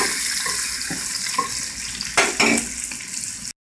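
Beef pieces sizzling in hot oil in a frying pan, easing off a little, with a couple of sharp knocks about two and a half seconds in. The sound cuts off suddenly near the end.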